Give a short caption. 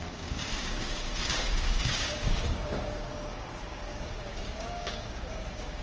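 Metal wire shopping cart rattling and rumbling on its wheels as it is pushed over concrete pavement, with scattered knocks.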